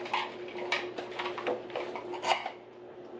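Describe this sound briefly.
Hard objects clattering and clinking in a plugged kitchen sink.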